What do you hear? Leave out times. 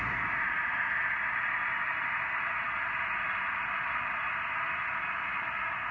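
A steady, loud hiss switches on abruptly as the Airbus A330 door trainer's emergency exit door is opened, the trainer's simulated sound of the escape slide inflating.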